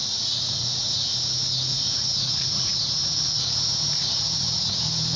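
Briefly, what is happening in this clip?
Crickets chirping in a steady, high-pitched evening chorus.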